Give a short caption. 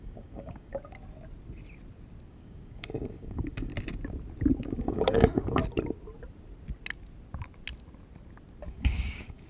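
Water sloshing and gurgling as heard through an action camera's underwater housing, with scattered sharp clicks and knocks.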